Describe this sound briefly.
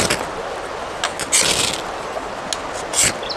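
Short scrapes and clicks as birch-bark tinder is handled and lit with a ferro rod.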